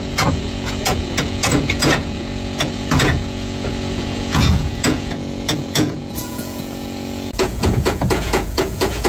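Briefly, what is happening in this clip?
Sharp metal knocks and clanks of steel bars and hand tools on the bare sheet-steel floor of a stripped truck cab.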